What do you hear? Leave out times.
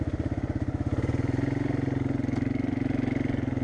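ATV (quad) engine running steadily while under way, heard from the rider's seat.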